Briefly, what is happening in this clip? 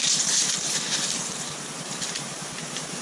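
Steel pin tumbling media and coins rustling and clinking as hands stir through a bowl of the pins to pick out the coins.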